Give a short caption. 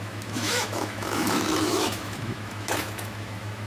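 Zipper on a fabric travel briefcase being pulled open around the bag's edge in a series of short, uneven strokes. The zipper is a little dry and stiff from long storage.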